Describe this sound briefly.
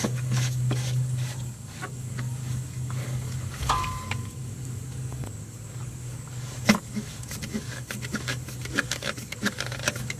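Scattered clicks, knocks and scrapes of a plastic diesel fuel filter housing being threaded back onto its filter head and snugged down, over a steady low hum.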